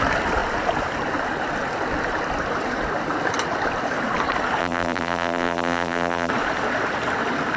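Rushing mountain stream, a steady even wash of water, with a few faint clicks over it.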